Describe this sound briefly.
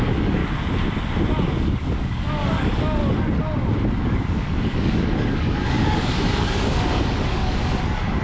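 Steady low rumble of wind buffeting the microphone of a camera on a bicycle ridden at speed, with faint voices now and then.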